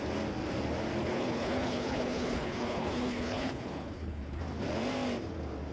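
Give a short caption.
Super Late Model dirt car's V8 engine heard from inside the car, running hard with its pitch rising and falling as the throttle opens and closes.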